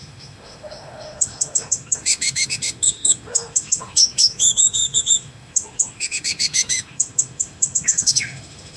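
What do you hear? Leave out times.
Male Van Hasselt's sunbird (kolibri ninja) singing: rapid bursts of high, thin chirps and trills, broken by short pauses between phrases.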